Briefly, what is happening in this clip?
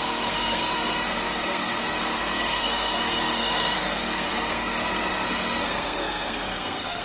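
Belt grinder with an electric motor running, its abrasive belt grinding a steel hammer head: a steady motor whine over a grinding hiss.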